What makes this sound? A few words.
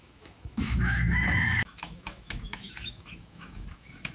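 rooster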